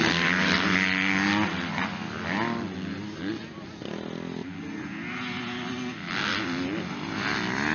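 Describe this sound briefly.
Motocross dirt bike engines revving hard, their pitch rising and falling with the throttle as the bikes race past, loud throughout.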